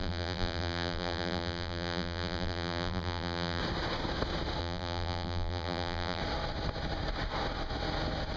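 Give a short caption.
Suzuki V-Strom 650's V-twin engine running at a steady cruise, mixed with wind rushing over the microphone.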